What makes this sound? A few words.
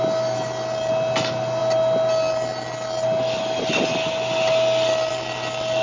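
power sander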